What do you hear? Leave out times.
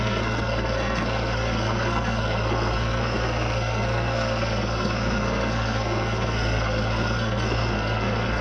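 Ditch Witch RT40 ride-on trencher running steadily while it digs a trench, its engine under constant load as the digging chain cuts and the spoil auger throws dirt aside.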